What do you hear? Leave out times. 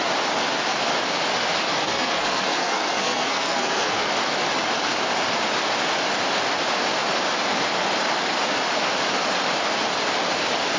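Floodwater rushing and churning through the breach in a collapsed river crossing: a steady, unbroken sound of fast-flowing water.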